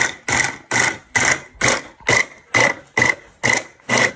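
MegaWise immersion blender motor driving its mini chopper blade through onions, pulsed on and off in short bursts about twice a second.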